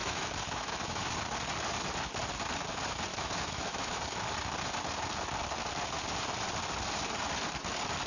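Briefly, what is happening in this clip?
Long strings of firecrackers bursting in one dense, unbroken crackle of rapid bangs.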